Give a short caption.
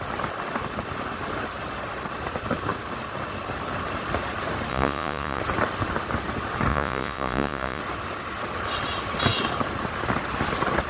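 Motorcycle riding along a road, heard from the rider's seat: a steady mix of engine and wind noise on the microphone.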